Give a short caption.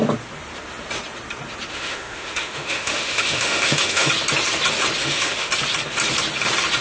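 A hand-cranked coil-winding machine and its plastic winding form being worked while rewinding a pump motor's coils: scattered light clicks and knocks as the wire and form are handled.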